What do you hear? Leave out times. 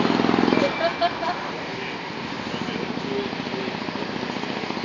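Street noise.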